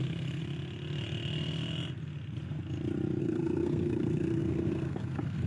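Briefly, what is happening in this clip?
Diesel locomotive engine running as the train approaches, a steady low drone.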